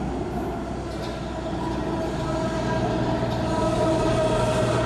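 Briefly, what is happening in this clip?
Washington Metro train pulling into an elevated station and braking to a stop.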